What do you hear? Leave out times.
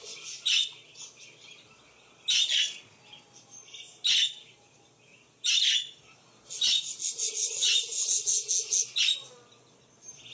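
Budgerigars chattering.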